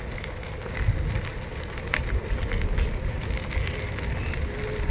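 Kick scooter wheels rolling over a gravel path: a steady crackling rolling noise with scattered small clicks from the grit under the wheels.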